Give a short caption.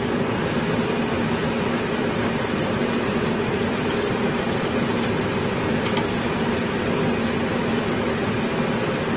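Steady low machine hum, like a fan or heater running, with a few faint clicks of small tools on the plastic model chassis.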